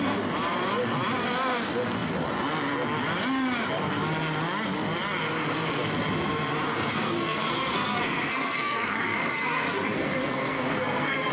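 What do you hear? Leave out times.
Several radio-controlled racing boats' motors running at high revs together, their overlapping pitches wavering up and down as the boats race.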